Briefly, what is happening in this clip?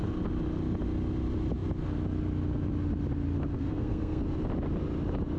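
Triumph Scrambler 900's 270-degree parallel-twin engine through an aftermarket ZARD exhaust, heard from the rider's seat at road speed.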